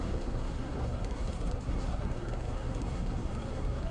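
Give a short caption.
Steady road and tyre rumble with engine hum inside the cabin of a Suburban holding 60 mph on cruise control, engine turning about 1,700 rpm.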